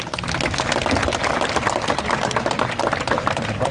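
Audience applauding: a dense, irregular patter of many hand claps that begins a moment in.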